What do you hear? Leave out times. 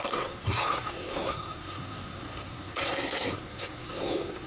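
Soft rustles and scrapes of paper and card being handled, in a scatter of short strokes.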